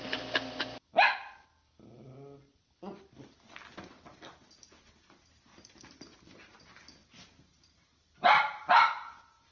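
A dog barking: one short bark just after half a second in, then two loud barks in quick succession near the end, with quieter scattered sounds between.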